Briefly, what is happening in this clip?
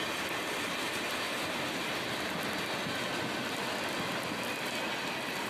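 Freight cars of a manifest freight train rolling past: a steady rolling noise of steel wheels on rail, with scattered clicks and faint high tones over it.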